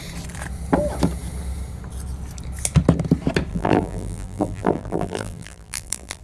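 Hands handling a roll of clear tape and a wired inline resistor: scattered clicks and rustles, thickest in the middle, over a low steady hum that stops about five and a half seconds in.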